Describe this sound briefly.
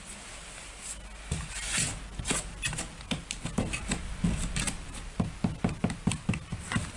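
Crumbling plaster from an old lath-and-plaster wall being picked and knocked away by hand around a socket: scattered small clicks and crackles.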